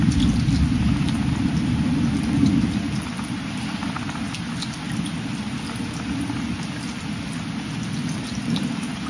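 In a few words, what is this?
thunder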